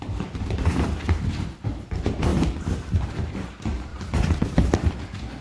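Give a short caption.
A dog scrambling and leaping about on a fabric sofa: a rapid, irregular run of thumps and scuffs from its paws and body landing on the cushions.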